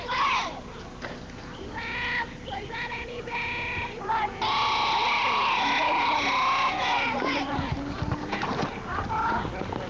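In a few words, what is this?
children cheering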